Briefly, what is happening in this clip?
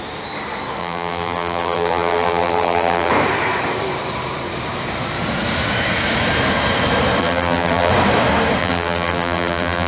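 Airbus A319's twin IAE V2500 turbofans whining over a steady jet roar as the airliner taxis.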